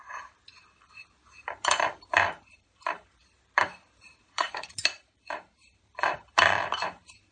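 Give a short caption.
A metal spoon stirring a dry, crumbly mixture in a glass bowl, scraping and clinking against the glass in irregular strokes with short pauses between them.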